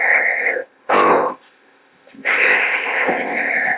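A man breathing hard with exertion while pressing dumbbells overhead: a brief breath at the start, a sharper one about a second in, and a long breath through the second half.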